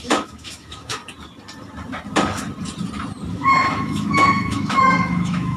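Close mouth smacks and clicks of people eating with their hands. From about three seconds in, a dog whines in a run of short high notes.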